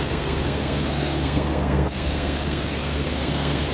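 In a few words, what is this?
spray gun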